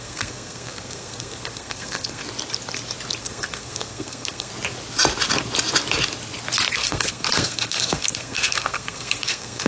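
Siamese cat eating soft wet cat food: faint chewing, a run of small quick clicks that gets busier from about halfway.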